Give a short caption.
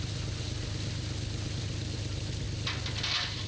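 Fishing boat's engine running steadily with a low hum, over a constant hiss.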